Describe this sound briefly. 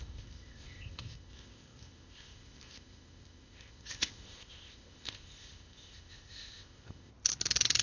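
Aluminium foil tape being handled and trimmed with a craft knife. Scattered small crinkles and clicks.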